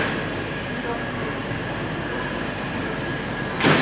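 Diesel-hauled passenger train pulling slowly out of the station: a steady rolling rumble, with two short, loud rushes of noise, one at the start and one just before the end.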